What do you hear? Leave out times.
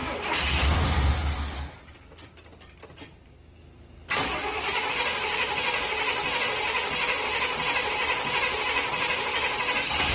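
1971 Cadillac 472 V8, its Rochester Quadrajet carburetor just primed with gasoline, being started.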